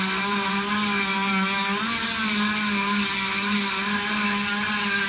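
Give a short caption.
High-speed rotary tool with a sanding drum grinding out a hole in an aluminum wing spar. Its whine wavers in pitch as it bears on the metal.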